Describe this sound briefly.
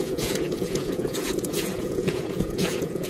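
A hand in a rubber glove squeezing and turning raw, spice-coated pork pieces in a pot, giving wet, irregular squishing and soft ticking noises.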